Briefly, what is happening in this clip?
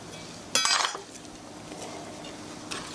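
Utensil scraping and clinking against a dish as chopped vegetables are scooped into it.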